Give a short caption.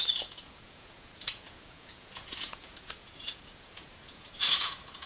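Antique mechanical corkscrew with a brass barrel and a threaded steel shaft being worked by hand: light metallic clicks and scrapes as the handle is turned and the parts are handled.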